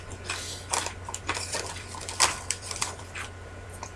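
Sharp, irregular crinkling and crackling of a Cheetos Crunchy snack bag as a hand reaches in for a snack, over a steady low electrical hum.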